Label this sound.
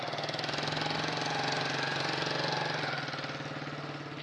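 vehicle engine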